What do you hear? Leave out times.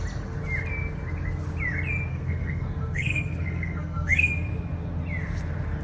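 Birds chirping.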